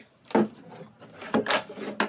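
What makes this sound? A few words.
hammer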